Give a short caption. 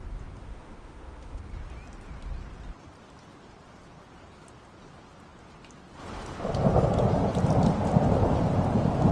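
Rain falling.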